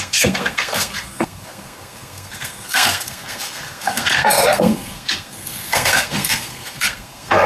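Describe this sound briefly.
Irregular knocks, clicks and scraping as an old bookshelf speaker is taken apart by hand: its plastic front panel, driver, screwdriver and screws are handled and set down on a chipboard board, with several sharp knocks spread through.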